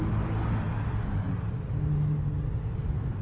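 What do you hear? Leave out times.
Steady wind rumble on a bicycle-mounted action camera's microphone while riding.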